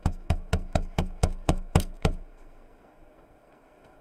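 Rapid knocking on a window pane, about four knocks a second, stopping a little over two seconds in.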